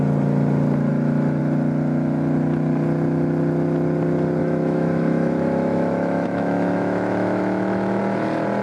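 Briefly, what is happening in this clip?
Aluminium Cobra roadster's V8 engine under way on the freeway, heard from the open cockpit over a rush of wind and road noise.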